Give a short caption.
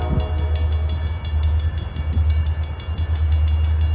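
Diesel locomotive's multi-chime air horn blowing four blasts for a grade crossing, the last the longest, over a steady low rumble.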